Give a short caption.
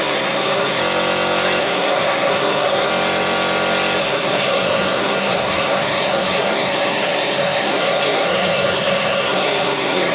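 Air compressor running steadily under the hiss of a compressed-air paint spray gun spraying a door.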